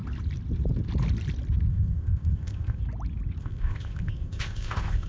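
Hands sloshing and splashing through shallow muddy water while groping for crabs along the bottom, with a louder splash about four and a half seconds in, over a steady low rumble.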